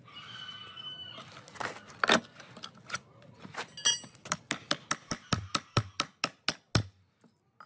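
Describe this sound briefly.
Old wooden railway sleeper being split and pried apart with a steel rebar bar: scattered sharp cracks and splintering of the weathered timber, and knocks of the bar against the wood.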